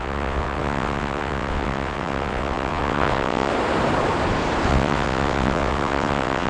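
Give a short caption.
Black Sea surf washing steadily against the shore, with wind noise on the microphone.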